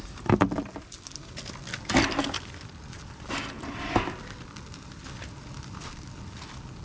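A cardboard box being handled and stuffed into a burning steel drum burn barrel: loud crunching and scraping about half a second, two seconds and four seconds in, over a steady low rumble.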